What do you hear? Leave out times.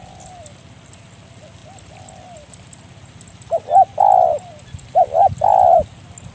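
Spotted dove cooing: two long runs of loud, evenly repeated coos.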